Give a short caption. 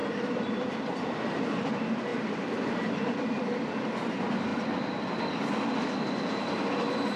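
Long BNSF intermodal freight train rolling past: a steady rumble and rattle of steel wheels on rail.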